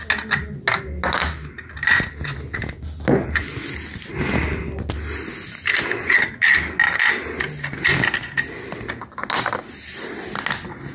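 Toy model pickup truck and small plastic block toys handled on a hardwood floor: a string of sharp clicks and taps with light rolling and scraping in between.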